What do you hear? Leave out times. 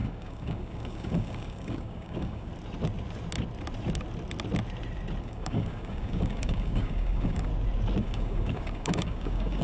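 Rain hitting a car's roof and windshield, with separate drops heard as sharp taps over a low, steady rumble.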